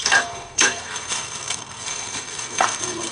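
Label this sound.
knocks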